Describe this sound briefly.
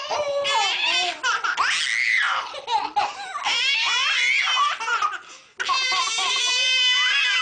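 A baby laughing in repeated high-pitched bursts of giggles and belly laughs, with a young girl laughing alongside.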